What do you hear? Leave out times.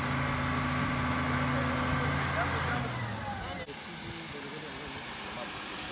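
Diesel engine of a ZL50GN wheel loader running steadily.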